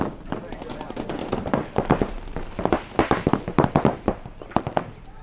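Paintball markers firing: a fast string of shots at the start, then scattered pops and short bursts, the sharpest clustered near the middle and end. Shouting voices come in faintly early on.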